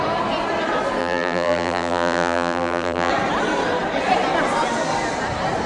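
A crowd of many people talking over one another in a large hall: a steady, indistinct chatter with no single voice standing out.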